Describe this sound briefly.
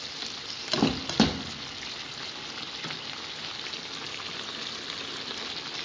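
Lamb liver adobo sizzling in a wok while a perforated metal spatula stirs it, scraping and clacking against the pan again and again.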